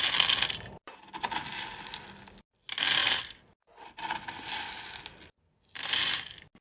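Hard wax beads rattling: a stream of small beads poured into a metal wax warmer pot, then a metal scoop digging and scraping through beads in a drawer, in several short bursts with brief silent breaks. Near the end comes a quicker run of sharp clicks and rattles of beads.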